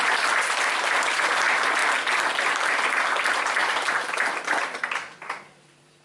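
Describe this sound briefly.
Audience applauding.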